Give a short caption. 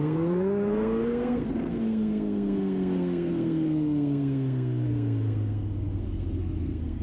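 Suzuki Bandit 1250's inline-four engine accelerating.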